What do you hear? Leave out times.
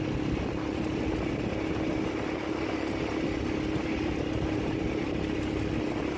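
ATV engine running steadily on a dirt trail.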